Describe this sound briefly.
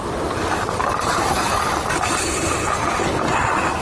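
Metal mast tubes scraping and clinking as they are fed up through a tripod hub and joined segment by segment, with many sharp clicks and knocks and a run of bright metallic clinks late on.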